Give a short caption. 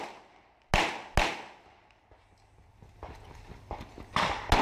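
Pistol shots fired in rapid strings of two to four, over and over, with short pauses between the strings as the shooter changes position during a practical shooting stage.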